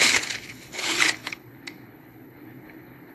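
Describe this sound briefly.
Clear plastic film lining a glass baking dish crinkling as a raw salmon fillet is laid on it and moved into place, with scattered light clicks and taps.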